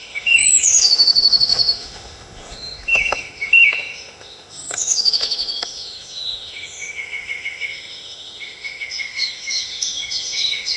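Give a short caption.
Songbirds singing: a string of varied chirps, whistled phrases and quick trills, some notes repeated rapidly several times in a row.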